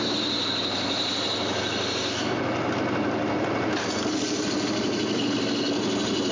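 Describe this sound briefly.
Bandsaw running with a steady hum, its blade cutting through a walnut blank with a hiss.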